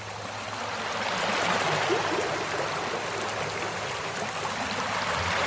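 Small waterfall: water rushing and splashing over rock ledges into a pool, a steady dense rush that fades up over the first two seconds.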